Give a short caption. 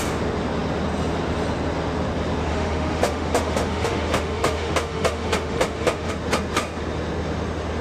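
A duct zipper (square-duct seam closing machine) running, its rollers folding and closing the seam of a galvanized sheet-metal duct as it passes through: a steady mechanical rattle and hum.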